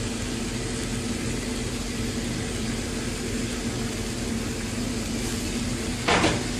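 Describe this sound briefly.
Raw tilapia fillets sizzling steadily on the hot plates of an electric contact grill turned up to maximum, over a low steady hum.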